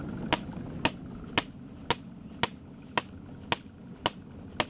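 Hammer beating a fishing bank pole into a riverbank: a steady run of sharp strikes, about two a second.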